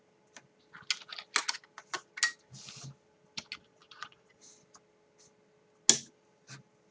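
Irregular clicks and knocks of a plastic radio-controlled toy car being handled on a wooden tabletop, with one louder knock about six seconds in.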